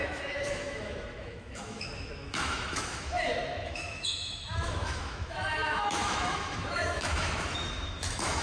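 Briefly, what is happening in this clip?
Badminton rackets striking a shuttlecock over and over in rallies, with footsteps and shoes squeaking on the wooden gym floor, echoing in a large hall.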